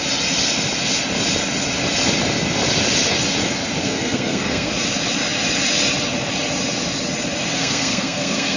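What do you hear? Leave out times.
Turboprop engines of a C-130J Super Hercules running on the ramp.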